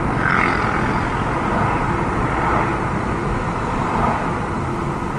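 Steady road and engine rumble of a moving car, heard from inside the cabin through the dash cam's built-in microphone. A brief higher sound rises above it about half a second in.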